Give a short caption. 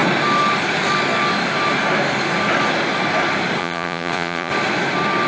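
A construction vehicle's reversing alarm beeping at one pitch in an even, unbroken rhythm, over a steady hum of engines and city noise.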